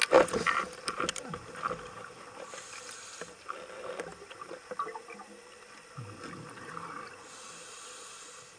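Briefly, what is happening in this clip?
Underwater sound: a steady hum from a boat motor overhead.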